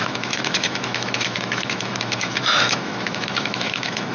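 Computer keyboard typing: quick, irregular keystrokes a few times a second, with a short breathy sound about two and a half seconds in.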